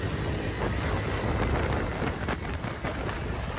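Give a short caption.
Motorcycles riding along a road.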